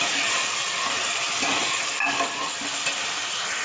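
Mutton pieces sizzling as they are browned in hot oil in an aluminium pressure cooker, stirred with a metal ladle that clinks against the pot a few times, loudest about one and a half seconds in.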